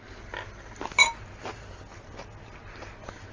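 Close-miked chewing of a mouthful of salad, with small clicking mouth sounds. About a second in comes a single sharp, ringing clink of a metal fork against a ceramic bowl, the loudest sound.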